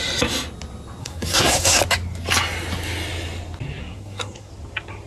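Handling noises: light rustling and a few sharp clicks over a faint steady low hum, quieter in the last two seconds.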